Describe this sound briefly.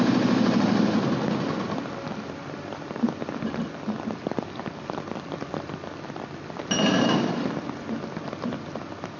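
Diesel engine of a long-reach demolition excavator working under load.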